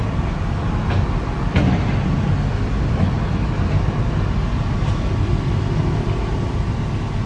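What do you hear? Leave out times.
Heavy excavator diesel engine running, with a few short metallic clanks.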